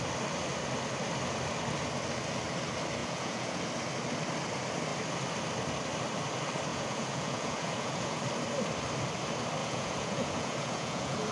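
Steady rush of water pouring out through a sluice gate, an even, unbroken noise.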